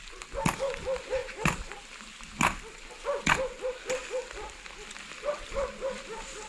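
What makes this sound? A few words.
shovel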